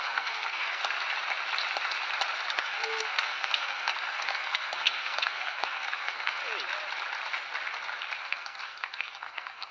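Audience applauding: a dense, steady patter of many hands clapping, easing off slightly near the end.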